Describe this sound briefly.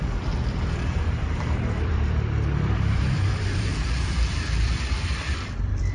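Outdoor background noise: a hiss that swells and fades in waves.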